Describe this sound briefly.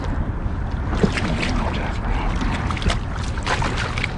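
Water sloshing and splashing around a kayak, with wind rumbling on an action camera's microphone and scattered small clicks and knocks.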